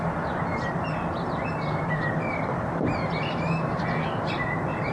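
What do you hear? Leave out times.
Many small birds chirping and twittering over a steady low hum.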